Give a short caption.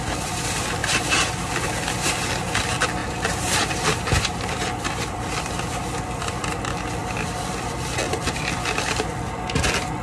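Thin plastic shopping bag rustling and crinkling while styrofoam takeout containers are handled and packed into it, with scrapes of the foam boxes and a few sharp knocks. A steady low hum runs underneath.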